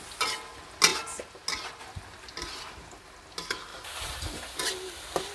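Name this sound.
stir-frying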